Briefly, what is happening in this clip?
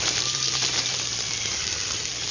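Corded GreenWorks electric string trimmer running with zip ties in place of trimmer line, cutting long grass: a steady motor whine that wavers with the load, over a dense hiss of the ties whipping through the grass.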